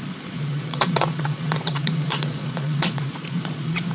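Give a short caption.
Plastic Lego bricks clicking and tapping as they are handled and pressed together: a dozen or so irregular sharp clicks over a faint steady low hum.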